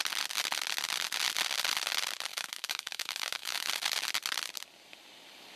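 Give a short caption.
Summer Time ground fountain firework spraying sparks with a steady, loud hiss.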